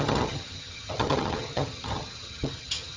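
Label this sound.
dough balls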